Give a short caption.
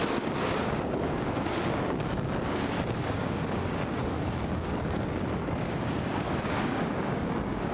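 Steady rush of wind buffeting a skier's camera microphone during a downhill run on groomed snow.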